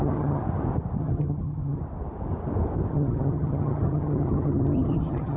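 Thunder rumbling: a low, continuous, uneven roll with no sharp crack.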